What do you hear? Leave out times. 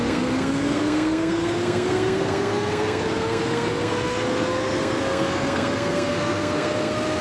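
Electric motor spinning a 3D-printed robot-dog wheel.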